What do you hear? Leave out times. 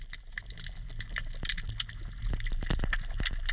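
Water heard through an action camera's waterproof housing held underwater.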